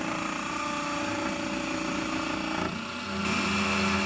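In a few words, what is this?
CNC router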